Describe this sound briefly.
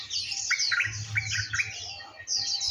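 Several birds chirping and whistling at once in a dense chorus of quick, high, overlapping notes and short gliding calls, with hardly a pause.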